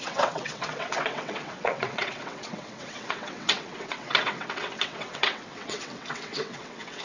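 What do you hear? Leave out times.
Dogs eating from plastic slow-feeder and puzzle bowls: faint, irregular clicks and rattles of food and muzzles against the bowls.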